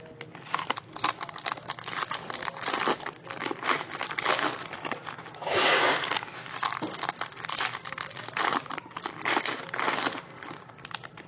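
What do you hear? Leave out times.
Foil trading-card pack wrappers (2017 Bowman Jumbo packs) being torn open and crumpled by hand.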